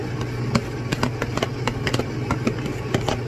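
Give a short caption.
A ladle stirring vinegar in a stainless steel pot as sugar and salt are dissolved into it: liquid swishing.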